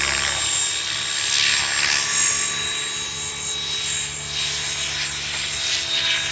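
Mikado Logo 600 SE electric radio-controlled helicopter in flight: a steady high motor whine under the rush of its rotor blades, which swells and fades about every two seconds as it moves about.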